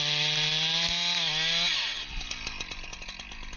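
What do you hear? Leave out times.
Petrol chainsaw running at full throttle cutting into a tree stump, its pitch dipping each time the chain bites into the wood.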